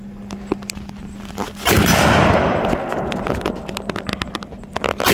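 AR-15 rifle with a side-charging upper firing two single shots about three and a half seconds apart, each crack followed by a long echo that dies away.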